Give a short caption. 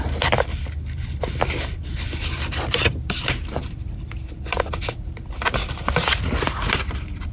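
Fingers handling paper envelopes, with soft rustling and a few sharp small clicks scattered through, as the legs of a metal mini brad fastener are pressed open by touch.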